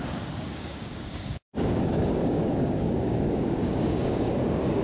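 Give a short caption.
Ocean surf breaking and washing over the beach, with wind buffeting the microphone.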